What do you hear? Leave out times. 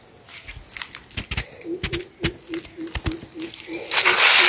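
Oil pastel crayon rubbing and scratching on drawing paper in small strokes.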